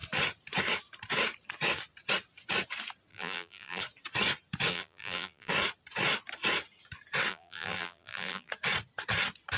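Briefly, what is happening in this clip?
Coconut meat being grated on a metal grater.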